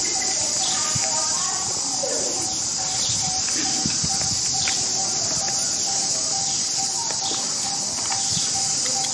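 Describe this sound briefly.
Steady high-pitched drone of insects, with a thin pulsing tone underneath and scattered soft ticks. A few faint short calls come through now and then.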